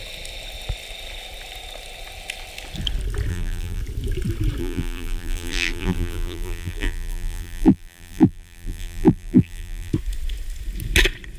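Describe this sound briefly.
Underwater water noise picked up by an action camera in its housing.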